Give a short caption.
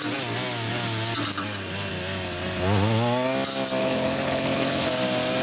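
Petrol brush cutter fitted with an XLK floating blade and vine-cutting attachment, running under load as it mows through vine-tangled weeds.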